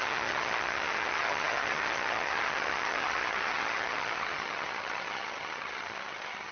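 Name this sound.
applause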